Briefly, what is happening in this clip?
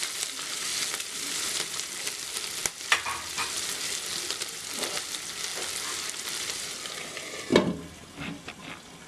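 Sliced onions, dried red chillies and curry leaves sizzling in hot oil in a non-stick wok, stirred with a metal slotted spoon that scrapes and clinks against the pan.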